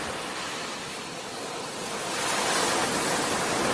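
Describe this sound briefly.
Small sea waves breaking and washing up onto a sandy beach.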